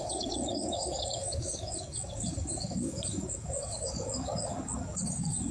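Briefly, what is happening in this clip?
Garden ambience: a steady, high, pulsing insect chorus of crickets or katydids runs throughout.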